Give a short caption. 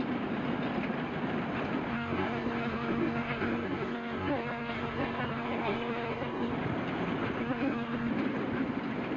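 Steady, continuous running noise of a train on the move, heard from a vehicle travelling alongside it: Western Australian Pm-class steam locomotive Pm706 hauling its water tanker.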